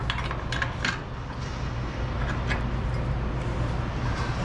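Steady low rumble of an idling vehicle engine, with a few light clicks and taps as a cargo strap is handled against a steel crate, mostly in the first second.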